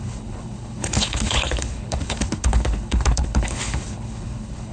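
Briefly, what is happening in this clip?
Computer keyboard typing in bursts.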